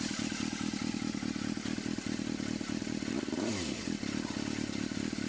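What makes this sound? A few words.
motorcycle engine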